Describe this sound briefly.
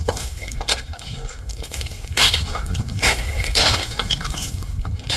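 Irregular sharp clinks and knocks of hard objects striking one another, about a dozen.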